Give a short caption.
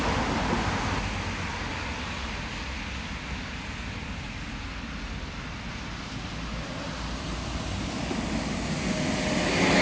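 Tram running along street track.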